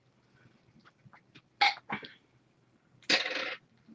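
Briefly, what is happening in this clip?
A few short, sharp sneeze-like bursts.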